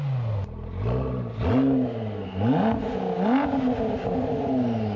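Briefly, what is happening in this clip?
Three supercars revved one after another, standing still, through QuickSilver sport exhausts: first a Ferrari 812's naturally aspirated V12.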